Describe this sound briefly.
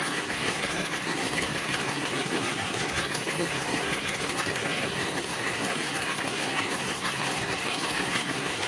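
Washer punching press running steadily: a continuous fast mechanical clatter over a low machine hum.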